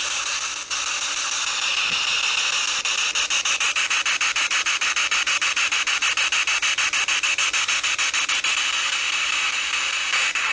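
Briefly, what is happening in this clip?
Ghost box, a handheld radio sweeping through stations, giving out loud hissing static.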